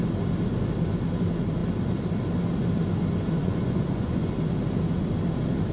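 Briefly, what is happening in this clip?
Steady, unchanging engine drone inside a pushback tug's cab, with the tug's engine running and the coupled airliner's noise behind it.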